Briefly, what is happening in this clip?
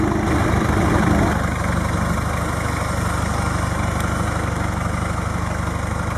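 A Toyota Land Cruiser BJ60's four-cylinder diesel engine idling steadily.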